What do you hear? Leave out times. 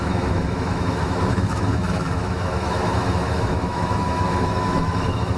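Motorcycle riding at motorway speed: steady engine and wind rumble.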